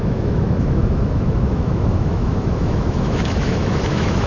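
Surf breaking and washing up the beach in a steady rush; from about three seconds in, splashing as feet wade through the shallow wash.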